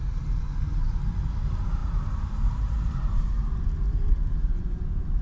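Steady low road and engine rumble heard inside a moving car's cabin, with an oncoming car passing about two to three seconds in.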